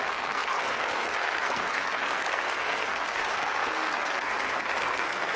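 Studio audience applauding steadily, a dense, even clapping throughout.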